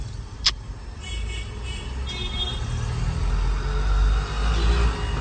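Low rumble of road vehicles in street traffic, swelling about two and a half to four and a half seconds in as a vehicle passes close. A single sharp click sounds about half a second in.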